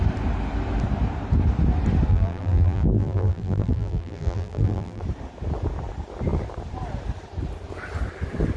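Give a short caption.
Wind buffeting the microphone in a low, uneven rumble.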